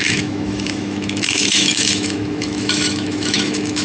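A crisp chocolate wafer roll being snapped and crumbled between the fingers: dry crackling crunches, with one right at the start, the loudest cluster about one and a half seconds in, and a lighter one near the end. Flakes fall onto a glass plate. The crackle shows how crisp the wafer has turned.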